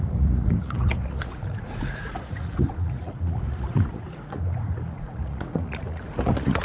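Small sea waves lapping and slapping against a plastic fishing kayak's hull, with scattered light knocks, a cluster of them near the end.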